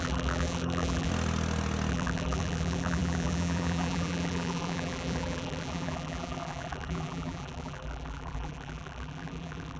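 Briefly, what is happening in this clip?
Farmtrac 60 EPI tractor's three-cylinder diesel engine running steadily while hauling a heavily loaded trolley.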